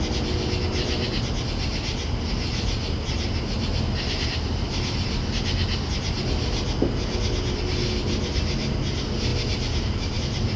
Soundscapes > Urban
AMBSubn-Summer Neighborhood at Night, crickets, trains, passing traffic, Gampa and Gandy's Porch QCF Tarrant City Alabama
Front Porch of my Gampa and Gandy's house in Tarrant City, Alabama on a hot summer night. Crickets, passing traffic.
Crickets, neighborhood, Night, Summer, Traffic